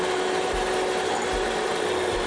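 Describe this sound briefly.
Electric hand mixer running at one steady speed, its twin beaters whisking a toffee ganache in a ceramic bowl, with an even motor whine.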